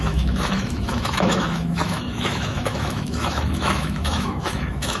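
Grated raw potato, egg and herbs being mixed and squeezed by hand in a bowl: a run of soft, irregular strokes, with one sharper tap a little under one and a half seconds in.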